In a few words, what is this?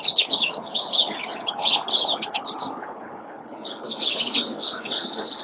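songbird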